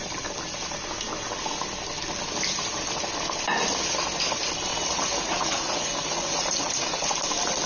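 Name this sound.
deep frying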